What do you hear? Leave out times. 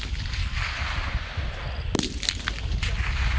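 Rifle shots on a live-fire range.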